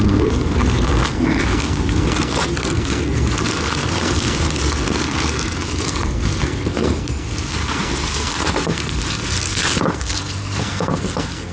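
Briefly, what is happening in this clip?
A plastic mailer bag being torn open and bubble wrap pulled off and crinkled by hand.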